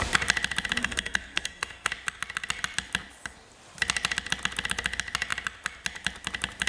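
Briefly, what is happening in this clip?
A black SA-profile spacebar on a mechanical keyboard pressed over and over.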